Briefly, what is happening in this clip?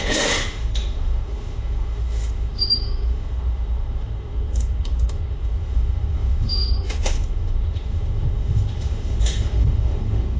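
Occasional faint clicks and taps of small tools and phone parts being handled during an iPhone 6s Plus repair, over a steady low rumble.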